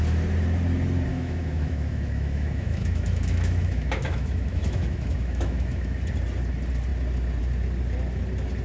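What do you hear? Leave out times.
Motor vehicle engine running.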